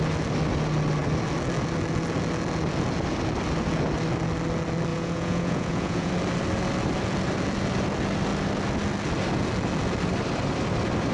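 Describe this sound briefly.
BMW S1000R inline-four engine running at a steady cruise, its pitch drifting slowly up and down, under heavy wind rush on the microphone.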